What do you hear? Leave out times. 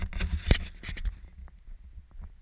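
Footsteps crunching on a gravel trail, with an uneven low rumble and scattered knocks from a handheld camera being carried while walking.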